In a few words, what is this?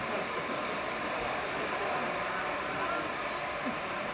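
clapping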